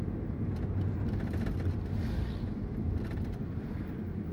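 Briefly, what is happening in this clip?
Steady road noise of a car heard from inside the cabin while driving: an even low rumble of engine and tyres on the road.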